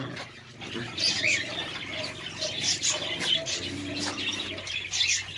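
Birds chirping, short high calls a few times a second apart.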